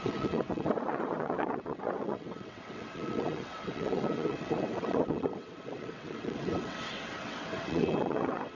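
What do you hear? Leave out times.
Jet airliner engines whining steadily at the airport, several high tones held over a fluctuating rumble. The rumble comes and goes in uneven gusts, like wind buffeting the microphone.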